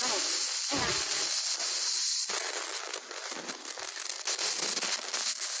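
Dry grass and brush rustling and crackling as a dog and walker move through it, with a louder brief rustle about a second in.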